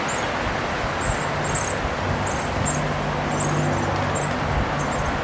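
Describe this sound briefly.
Outdoor backyard ambience: a steady hiss of distant background noise, with small birds giving many short, high chirps throughout.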